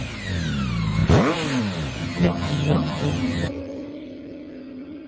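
BMW K 1600 GT's inline-six engine through an AC Schnitzer Stealth exhaust, revved in several sharp throttle blips, each rising fast and falling away. About three and a half seconds in, the engine sound cuts off suddenly and a steady held tone takes over.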